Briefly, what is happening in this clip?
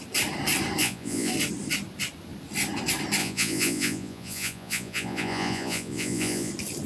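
Yaqi Slope stainless-steel slant safety razor scraping through three-day stubble against the grain, in quick series of short, crisp strokes with brief pauses between.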